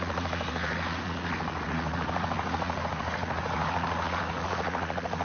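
A two-bladed light turbine helicopter running at full power as it lifts off the grass into a low hover. It makes a fast, steady chop of rotor-blade beats over a low hum, with the beats growing stronger near the end.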